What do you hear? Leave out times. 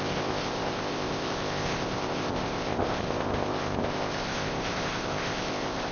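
Loud, steady wind rushing over the microphone on a moving motorbike, mixed with the motorbike's engine and road noise.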